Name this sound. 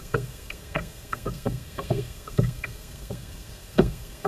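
kayak hull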